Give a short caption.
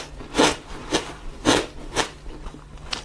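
Packed shaved ice being bitten and chewed close to the microphone.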